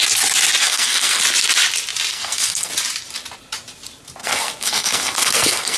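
Crinkling and crackling of a torn-open paper bag being handled. The crinkling eases off and nearly stops midway, then comes back with sharper crackles about four and a half seconds in.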